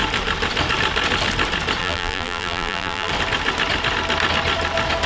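Sewing machine running steadily, its needle stitching in a fast, even rhythm over a low motor hum.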